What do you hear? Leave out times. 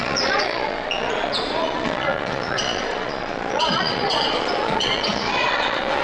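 Live high school basketball play in an echoing gym: a basketball dribbled on the hardwood floor, sneakers squeaking in short high chirps, and voices of players and spectators in the background.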